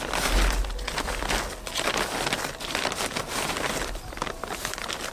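Plastic bag of potting mix crinkling and rustling as it is tipped, with potting mix pouring out onto the soil in irregular bursts.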